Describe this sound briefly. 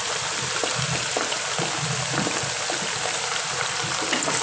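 Battered banana pieces deep-frying in hot oil in a wok: a faint, steady sizzle with scattered small crackles and pops.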